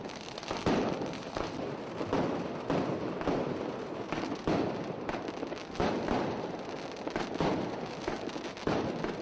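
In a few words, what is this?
fireworks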